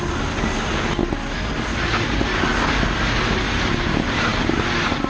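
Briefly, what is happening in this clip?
Bass boat's outboard motor running at high speed, a steady drone mixed with wind and water rush over the hull.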